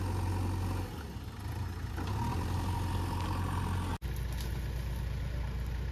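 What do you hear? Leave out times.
Diesel engine of a JCB 3DX backhoe loader running, its pitch stepping up and down several times as the machine works.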